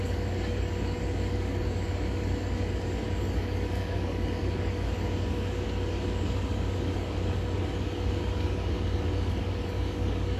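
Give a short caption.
C11 steam locomotive and brake van moving slowly at walking pace: a steady hiss and low hum with a faint steady whine and no chuffing rhythm.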